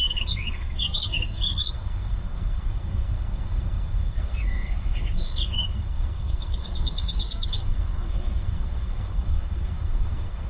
Eurasian Blackcap singing into a thicket, Dunnock and Yellowhammer singing into the fields.
Courcelles, Belgium, 3 June 2018